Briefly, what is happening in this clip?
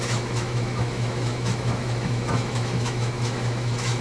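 A steady low hum, like a fan or machinery, with a few faint ticks; no gunshot stands out.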